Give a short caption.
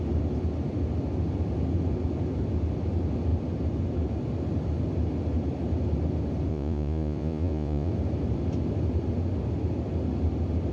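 Steady cabin noise of a CRJ900 airliner in flight: the low, even drone of its twin rear-mounted turbofans and airflow, heard from inside the cabin.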